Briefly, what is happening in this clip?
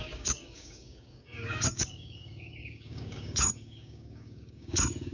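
Caged spiderhunter, a female calling to a male, giving short, sharp, high-pitched calls.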